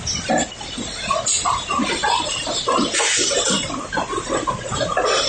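Automatic paper cup packing machine running: irregular clattering and knocking from the conveyor and wrapping mechanism, with one short loud hiss about three seconds in.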